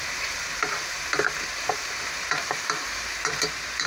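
Chicken pieces and sliced onion sizzling steadily in a frying pan. From about a second in, a utensil knocks and scrapes against the pan in a dozen or so short, irregular clicks as the food is stirred and turned.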